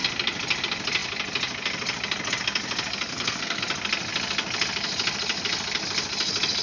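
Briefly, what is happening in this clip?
TAFE 1038 DI Tonner tractor's diesel engine idling with a steady knocking rhythm.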